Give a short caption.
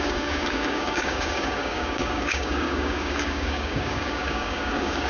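Scattered small plastic clicks and taps at irregular intervals as a plastic phone clamp is handled and fitted onto a flexible tripod's ball head.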